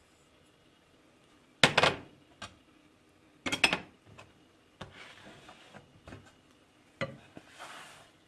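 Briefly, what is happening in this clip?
A slotted spoon scraping and tapping against a glass mixing bowl in irregular strokes as rice and chopped herbs are stirred together.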